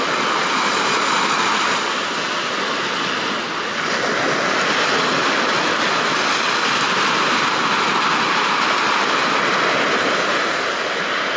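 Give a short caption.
Sea surf breaking and washing up a sandy beach.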